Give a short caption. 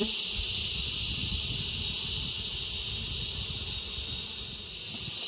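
Steady, high-pitched chorus of calling insects, with a low rumble underneath.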